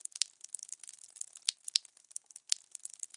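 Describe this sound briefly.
Liquid pouring and splashing, heard as a faint, irregular crackle of many small sharp clicks and pops.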